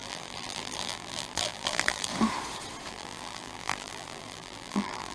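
Grass being pulled by hand from wet garden soil: scattered soft crackles and snaps, with a small cluster about one and a half seconds in and another single snap a couple of seconds later.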